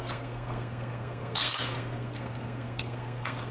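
Cooked shrimp being peeled by hand, its sauce-coated shell giving a few short wet clicks and crackles, the loudest about one and a half seconds in, over a steady low hum.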